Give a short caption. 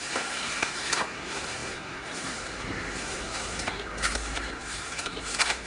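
Gritty scraping and rubbing of a damp sand-and-cement mortar bed being spread and levelled by hand, with scattered sharp clicks of grit and small stones.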